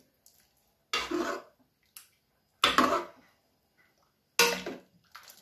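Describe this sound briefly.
Hot water poured into a kadhai of thick dal makhani in three short splashes, thinning the dal.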